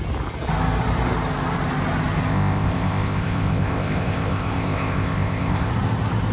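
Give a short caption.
Jeep engines running at low speed while crawling over slickrock, with a few sharp clicks in the first part.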